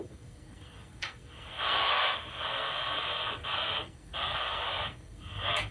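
Small Fender guitar amp putting out static as a cable jack is handled and plugged in. A few sharp clicks are followed, about one and a half seconds in, by a rushing hiss that cuts out and comes back several times, typical of a jack making and breaking contact.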